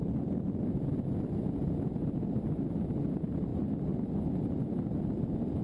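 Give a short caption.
Bass boat running at speed on flat water: a steady, low rush of outboard engine, hull and wind noise that holds the same level throughout.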